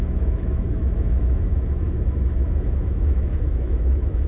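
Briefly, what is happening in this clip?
Car engine and road noise heard from inside the cabin while driving: a heavy, steady low rumble.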